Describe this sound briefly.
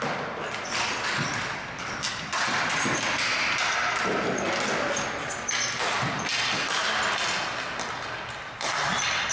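Ball hockey play: sticks and the plastic ball striking, giving about ten sharp knocks at irregular intervals, each echoing.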